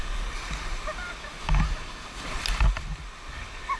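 Whitewater rapids rushing around a rubber raft, with wind and spray buffeting the microphone. There are two sharp splashes, one a little under two seconds in and one near the three-second mark.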